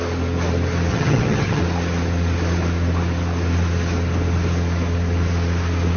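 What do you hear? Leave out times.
Motorboat under way: the engine drones steadily while water rushes and splashes along the hull.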